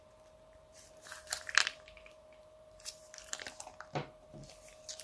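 Bead-filled clear slime squeezed out of a plastic piping bag, crackling and popping in two spells, the first about half a second in and the louder, the second through the latter half.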